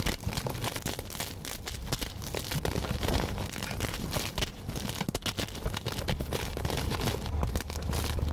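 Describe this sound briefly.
Dense crunching and crackling of gym chalk blocks crushed and crumbled between bare hands, sped up to double speed, so the clicks come thick and fast without a break.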